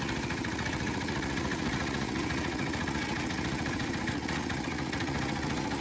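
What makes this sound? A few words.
diesel engine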